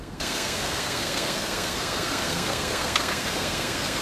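Steady, even rush of running water at a swimming pool, starting abruptly about half a second in. A few faint baby squeals sound over it.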